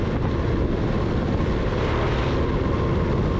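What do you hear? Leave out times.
Rental go-kart engine running at race pace, its pitch rising and falling over and over as it accelerates out of corners and eases off into them, over a steady rush of wind and tyre noise.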